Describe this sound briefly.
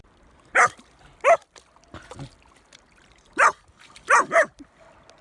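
German Shepherd puppy barking.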